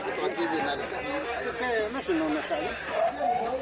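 A group of people chatting, several voices overlapping at once with no single speaker standing out.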